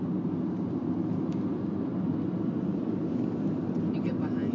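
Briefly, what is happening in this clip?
Steady low rumble of road and tyre noise inside the cabin of a moving car.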